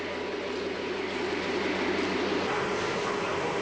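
Model electric toy train running on track: a steady rolling rumble with a low motor hum.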